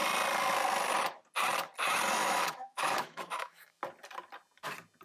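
Cordless drill boring into a PVC pipe, running in four bursts: a long one of over a second, a short one, another of nearly a second, and a brief one about three seconds in. Light handling clicks follow.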